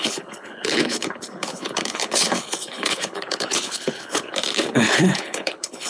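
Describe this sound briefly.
Packing tape being cut and a sealed cardboard action-figure box being worked open, with irregular scratching, scraping and tearing of cardboard.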